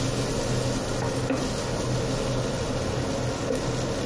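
A wooden spatula stirring thick fried masala in a nonstick frying pan, knocking against the pan a few times, over a soft frying sizzle and a steady low hum from the induction cooktop.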